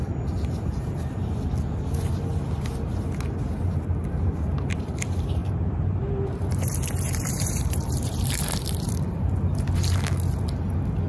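Small crunching and snapping sounds of flower stems and leaves being handled, with a stretch of rustling a little past the middle, over a steady low city rumble.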